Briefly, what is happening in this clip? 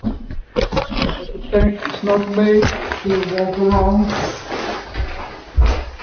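Rustling, knocks and thuds of a large plastic shopping bag being handled and moved about.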